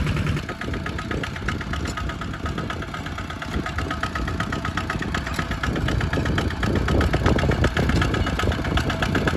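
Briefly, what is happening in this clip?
Single-cylinder diesel engine of a two-wheel walking tractor chugging steadily under load while it pulls a plough through the soil.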